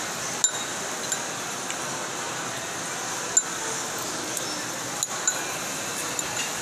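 A metal spoon clinking and scraping against a bowl while eating, several short sharp clinks at irregular intervals, over a steady background din.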